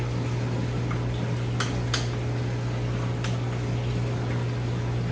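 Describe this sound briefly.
Aquarium equipment running with a steady low hum and water bubbling in the tank.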